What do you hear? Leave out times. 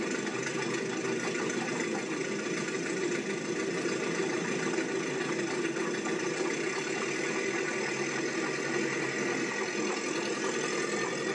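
A steady mechanical running noise, an even hum of machinery that holds unchanged throughout.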